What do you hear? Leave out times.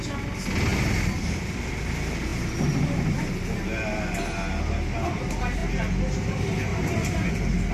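Interior sound of a Wright StreetLite single-decker bus: its diesel engine runs at idle while the bus stands.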